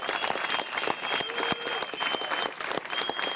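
Large crowd applauding, dense clapping throughout, with a thin high whistle held for about a second at a time, several times over the clapping.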